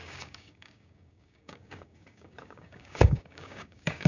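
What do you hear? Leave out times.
Crinkling and tearing sounds.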